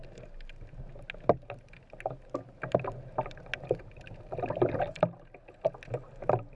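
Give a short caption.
Underwater sound through a camera's waterproof housing.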